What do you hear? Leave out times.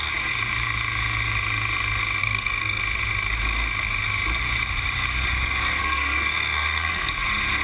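A road vehicle being driven, heard from an onboard action camera.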